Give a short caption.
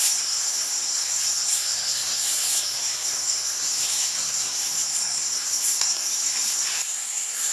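Insects chirping steadily at a high pitch, with the background changing abruptly several times.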